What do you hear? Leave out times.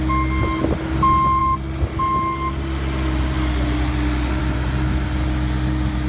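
Bobcat S450 skid-steer loader's diesel engine running steadily as its sweeper attachment brushes the road surface.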